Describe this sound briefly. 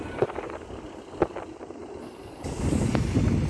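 Engine of a large Fire Rescue Victoria bus-type fire vehicle running as it pulls out of the station.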